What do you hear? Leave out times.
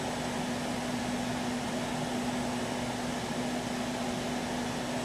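Moore 500 Series CPWZ CNC jig grinder running under power with a steady hum.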